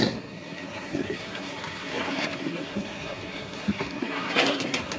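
Background noise aboard a small fishing boat at sea, with a faint steady low hum, and a short low voice-like grunt right at the start.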